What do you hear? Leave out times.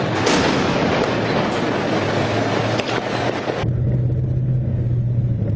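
Tank engine and running gear, a loud noisy rumble with scattered sharp clatter.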